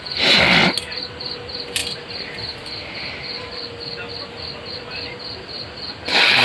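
Crickets chirping steadily in a fast, even pulse, under a woman's crying: a sharp sudden breath at the start, then loud sobbing breaths about half a second in and again near the end.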